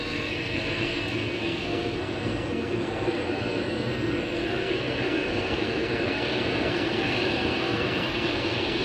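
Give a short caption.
Helicopter flying over: a steady engine and rotor drone that grows slightly louder.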